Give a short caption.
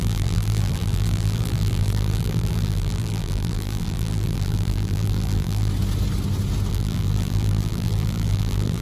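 Cabin noise of a 2014 BMW M235i cruising at highway speed in heavy rain: a steady low drone from the engine and road, under an even hiss of rain and tyre spray off the wet pavement.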